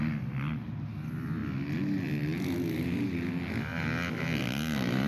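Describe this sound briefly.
Several motocross dirt bike engines racing, overlapping, their pitch repeatedly revving up and dropping back.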